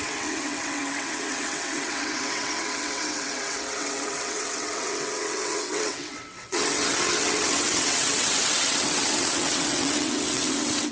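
Whistle of the 1944 Union Pacific 844 steam locomotive blowing long, loud blasts, a chord of several notes sounding together over a steady steam hiss. It breaks off briefly about six seconds in, then sounds again, and its pitch sags a little near the end.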